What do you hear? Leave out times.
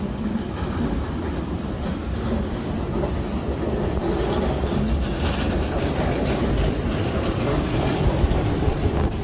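Heritage train carriage rolling along, heard through its open window: a steady rumble with wheels clicking over rail joints and points, slowly growing louder.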